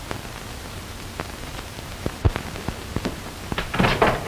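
Steady hiss of an old film soundtrack, with scattered clicks and crackle. Near the end comes a short noisy rustle.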